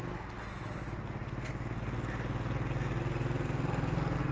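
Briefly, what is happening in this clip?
An engine running steadily with a low, pulsing hum.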